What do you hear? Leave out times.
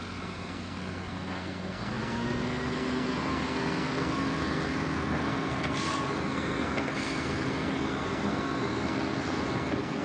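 Hitachi hydraulic excavator's diesel engine running close by.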